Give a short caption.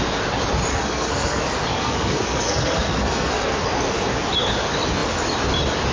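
A steady background hiss with a few faint, short songbird notes of the pre-dawn chorus.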